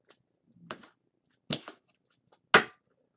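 Sharp knocks of cards or boxes being handled on a tabletop: a few faint ticks, then three clear knocks about a second apart, the last the loudest. A man's voice begins just before the end.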